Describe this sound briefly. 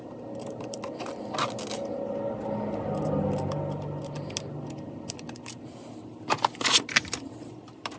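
Hands working with craft supplies on a tabletop (a hot glue gun, paper flowers and scissors), giving scattered small clicks, taps and snips.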